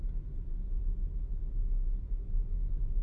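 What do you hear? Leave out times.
Steady low rumble of a car being driven along a city avenue: road and engine noise, with no distinct events.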